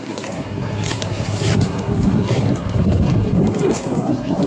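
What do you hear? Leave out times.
Wind buffeting the camera microphone: an uneven, gusting low rumble, with faint muffled voices under it.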